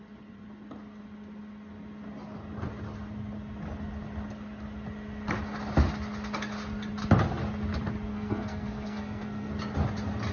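Rear-loader garbage truck's engine and hydraulics running with a steady hum that grows louder, as recycling is dumped and packed in the hopper, clattering in several sharp crashes from about five seconds in.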